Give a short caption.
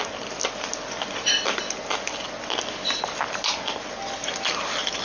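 Crispy fried chicken (ayam geprek) being torn apart by hand and chewed: scattered sharp crunches and crackles of eating.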